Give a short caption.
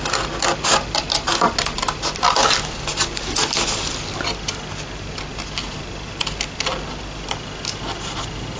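Small paper snips cutting closely around a stamped image in cardstock: quick, faint snips in clusters with short pauses between.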